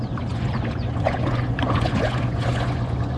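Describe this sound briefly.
Shallow river water splashing and sloshing in three spells as legs wade through it, over a steady low engine hum.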